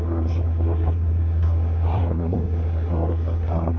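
Steady low drone of the ferry's engines at the back of the boat, with wind buffeting the microphone.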